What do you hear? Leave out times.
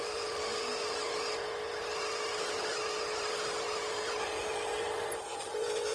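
Electric drive motors and gearboxes of two Huina RC dump trucks (1573 and 1582) whining under load as they push against each other nose to nose, with a scratchy scrubbing of tyres on gravelly dirt.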